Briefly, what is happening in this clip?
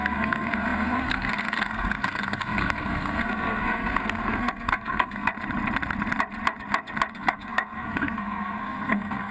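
Engine of a 1923 Diatto 20S vintage car running steadily.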